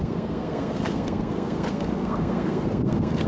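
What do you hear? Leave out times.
Wind rushing over the microphone, with water sloshing and light splashes from wading through shallow, weedy river water with a hooked smallmouth bass on the line.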